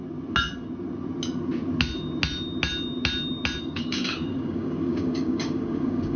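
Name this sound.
hammer and anvil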